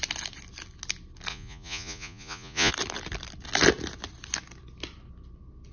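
A foil trading-card pack being torn open and crinkled by hand: a run of crackling tears, the loudest about two and a half and three and a half seconds in.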